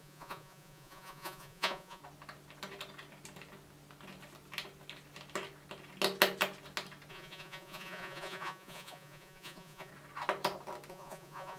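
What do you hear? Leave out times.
Irregular clicks and taps of 3D-printed PLA plastic parts being handled, turned and fitted together on a wooden tabletop.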